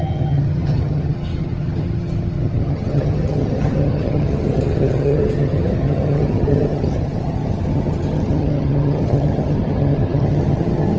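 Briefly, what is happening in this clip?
Scania K230UB single-deck city bus running, heard from inside the cabin: a steady low engine drone.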